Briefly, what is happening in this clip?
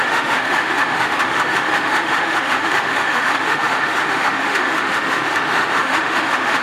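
Countertop blender motor running steadily at full speed, puréeing a wet marinade of onions, spring onions, thyme and oil: a constant hum with a held high whine.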